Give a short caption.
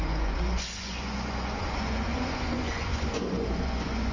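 Diesel garbage trucks at work.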